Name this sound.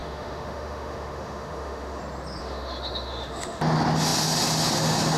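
train engine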